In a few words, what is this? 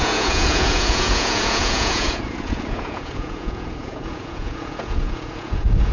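sawmill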